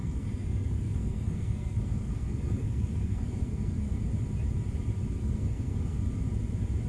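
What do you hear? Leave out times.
Steady drone of an airliner's engines and rushing air heard inside the passenger cabin on the approach to landing, heavy and low, with a few faint steady high-pitched tones over it.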